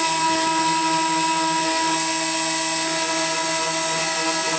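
High-speed Wolfgang Engineering spindle on a CNC router running steadily, its fine engraving bit cutting isolation traces into a copper-clad circuit board. It makes an even whine of several steady tones that holds unbroken throughout.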